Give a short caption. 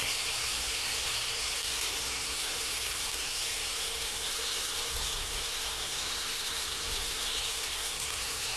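Shallots and curry leaves sizzling steadily in hot oil in a large pan as they sauté toward caramelizing.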